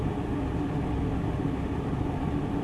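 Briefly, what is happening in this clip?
Defort DEK-317-F glass electric kettle heating its water with a steady hum and rush: the heating element has switched back on to hold the set brewing temperature.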